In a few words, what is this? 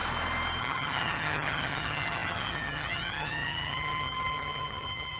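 siren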